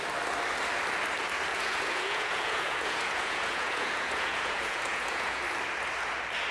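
Audience applauding, a steady clatter of clapping that dies away near the end.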